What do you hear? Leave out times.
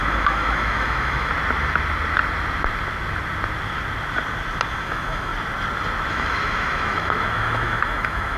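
Rain on a wet street: a steady hiss broken by sharp, irregular ticks of drops striking near the microphone, over a faint low rumble of passing traffic.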